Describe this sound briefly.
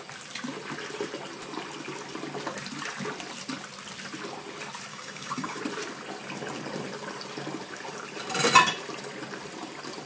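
Kitchen tap running steadily into a stainless steel sink during washing up, with a few sharp knocks.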